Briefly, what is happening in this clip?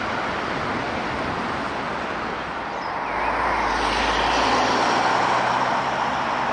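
Heavy road vehicles running and passing amid steady traffic noise.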